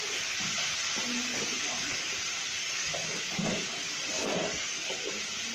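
Eating sounds from a man eating rice by hand: fingers mixing rice on a steel plate and chewing and mouth smacks, with a couple of louder smacks a little under three and a half and about four seconds in, over a steady hiss.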